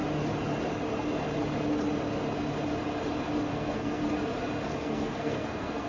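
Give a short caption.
Indonesian CC 205 diesel-electric locomotive running past close by: a steady engine drone over the rumble and clatter of the train on the rails.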